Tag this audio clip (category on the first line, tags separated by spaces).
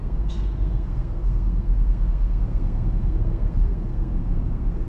Soundscapes > Urban
ambiance ambience ambient atmosphere city field-recording France general-noise Montreuil people rumor soundscape street surburb traffic urban